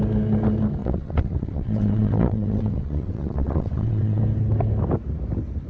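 Cruise ship Anthem of the Seas sounding its deep horn in a series of blasts, each about a second long and about two seconds apart, as it departs.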